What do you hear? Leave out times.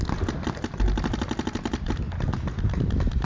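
Paintball markers firing strings of shots.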